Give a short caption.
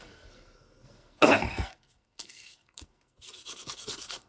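Fine 3000-grit sandpaper rubbed back and forth over a steel wire hook shank to sand off rust and brighten the metal.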